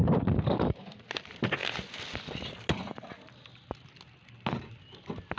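Handling noise of a phone held close against tree bark: a loud rough rustle for about the first second, then scattered crackles and sharp knocks.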